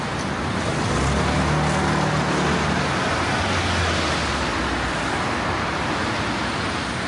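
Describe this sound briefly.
Street traffic noise, with a motor vehicle passing close by.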